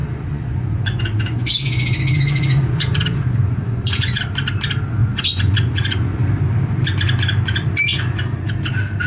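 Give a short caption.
Woodpecker giving short, sharp high call notes, singly and in quick clusters, at irregular intervals.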